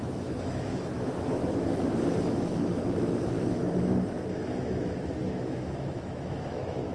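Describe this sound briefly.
Engines of a Dash 7, a four-engined turboprop airliner, running with a steady propeller drone.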